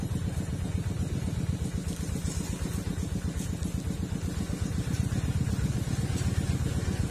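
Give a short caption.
A small engine running steadily at idle with an even low pulsing hum.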